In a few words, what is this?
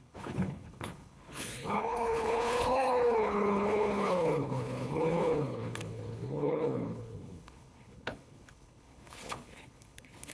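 cat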